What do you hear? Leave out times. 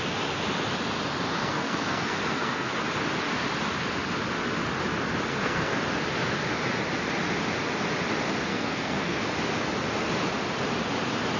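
Steady rushing noise of ocean surf.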